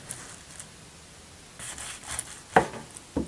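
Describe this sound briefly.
A RAWMID chef's knife slicing through a baked fish soufflé on a wooden cutting board.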